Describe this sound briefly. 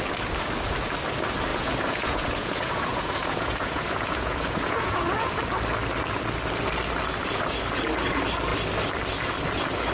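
Soup being ladled out with a metal ladle: a handful of sharp clinks of the ladle against the pot and bowl, about five spread out, over a steady faint crackle and hiss.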